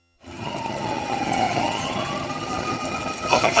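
A distant siren, its tone slowly falling and rising, over steady city street noise.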